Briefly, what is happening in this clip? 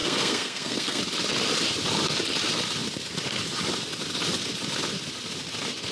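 Line Sakana skis scraping and hissing over hard, tracked snow during a fast descent, the swish rising and falling with each turn and broken by small crackles and clicks.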